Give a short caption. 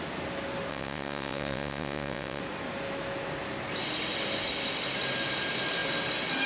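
A rail vehicle, a tram or train, running along its track.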